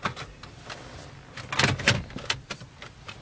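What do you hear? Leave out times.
Wiring cables and plastic dashboard trim being handled as the cables are slid through the screen bracket opening.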